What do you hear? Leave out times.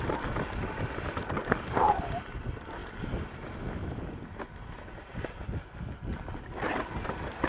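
Ibis Mojo HD3 full-suspension mountain bike riding over dirt and rocky singletrack.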